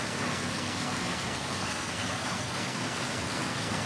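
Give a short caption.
Steady rushing splash of a small waterfall pouring into a pond.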